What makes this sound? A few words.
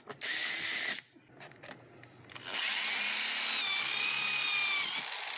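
power drill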